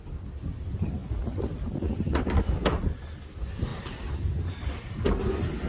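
Wind rumbling on the microphone, broken by three short, sharp knocks, two close together about two and two and a half seconds in and one more about five seconds in.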